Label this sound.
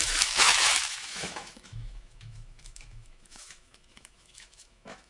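plastic wrap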